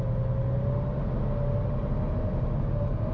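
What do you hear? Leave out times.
Semi-truck's diesel engine running steadily under light load, heard from inside the cab: a continuous low drone with a thin, slightly wavering whine above it.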